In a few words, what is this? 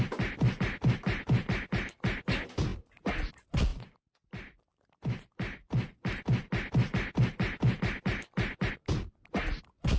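knocking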